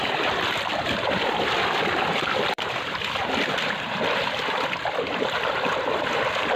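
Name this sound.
river water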